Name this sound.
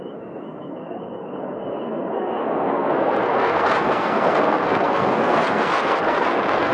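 jet aircraft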